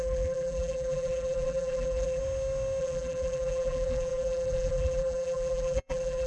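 Onboard sound of a Freewing Stinger's 64 mm electric ducted fan in flight: a steady, high whine over a low airflow rumble on the airframe-mounted camera. The pitch eases down slightly at the start, then holds level. The sound cuts out for an instant about six seconds in.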